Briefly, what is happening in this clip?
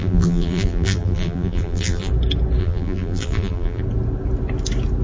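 Dry edible clay (a smoked 'Mandingo' clay ball) being chewed close to the microphone: dense, irregular crunching and crackling with heavier bites now and then, over a faint steady hum.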